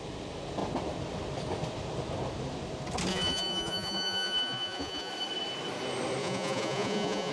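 Class 323 electric multiple unit running: the rumble of the train heard inside the carriage, then, after an abrupt cut about three seconds in, the train alongside with a steady high whine for a few seconds over its running noise.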